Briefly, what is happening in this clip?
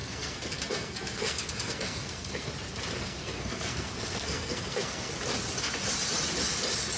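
Freight train of boxcars and tank cars rolling past with a steady rumble, its wheels clicking and clanking irregularly over the rail joints and the crossing.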